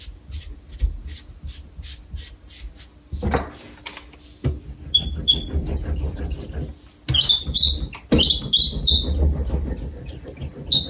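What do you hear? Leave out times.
Hands and tools working a slab of clay on a work surface: irregular rubbing and scraping.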